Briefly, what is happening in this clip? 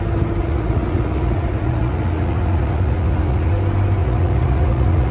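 John Deere 8760 articulated four-wheel-drive tractor's six-cylinder turbo diesel running steadily under load while pulling a field cultivator at about 6 mph, heard from inside the cab as a steady low drone.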